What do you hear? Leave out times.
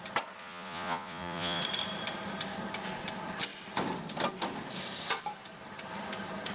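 Repeated sharp knocks and clanks of metal being tapped and handled on the steel die table of a power punch press, as an aluminium profile is worked into position, over the steady hum of the running press.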